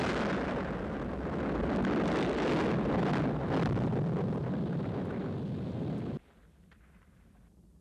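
Film-soundtrack explosion effect: a massive blast carrying on as a long, loud rush of noise with crackle in it. It cuts off abruptly about six seconds in, leaving a faint low hum.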